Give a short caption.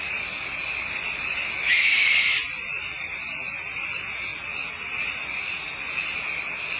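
Crickets chirring steadily in a night chorus.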